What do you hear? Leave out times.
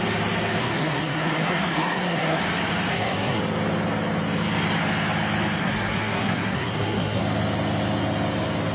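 Diesel engine of a large New Holland four-wheel-drive tractor running steadily at constant speed, close by.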